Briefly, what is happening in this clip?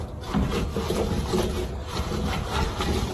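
A spoon stirring sliced apples in a pot on the stove: irregular soft knocks and scrapes of the spoon against the pot, with the apple pieces tumbling, and a few sharper knocks now and then.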